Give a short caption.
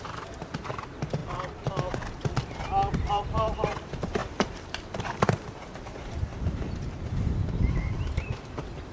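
Hoofbeats of a horse cantering on the sand footing of a show-jumping arena, over a low rumble, with voices faintly in the background.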